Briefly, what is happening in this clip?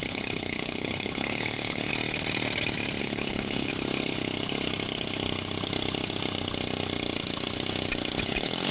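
DLE-55cc single-cylinder two-stroke gasoline engine of a large RC plane running at low throttle, growing steadily louder as the plane comes close.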